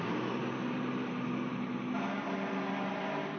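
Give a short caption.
Fire engine pulling away, its engine rising in pitch as it accelerates.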